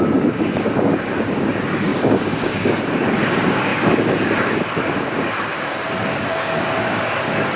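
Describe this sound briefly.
Jet airliner engine noise at close range: a steady rush of sound.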